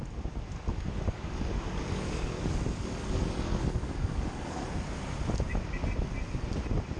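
Wind buffeting the microphone as a mountain bike is ridden fast in a pack, a loud, steady low rushing that flutters.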